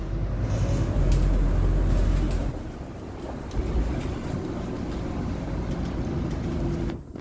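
Interior noise of a Scania articulated city bus under way: a steady low engine and drivetrain rumble with road noise, swelling for about a second around one and a half seconds in, then steady, and falling away sharply near the end.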